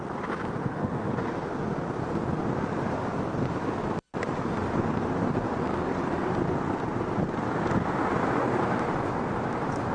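Steady rumble of a moving car's road and engine noise, with a brief gap in the sound about four seconds in.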